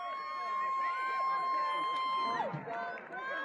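A spectator's single long, high-pitched cheering yell, held steady for about two and a half seconds and then falling off, over the murmur of a track-side crowd.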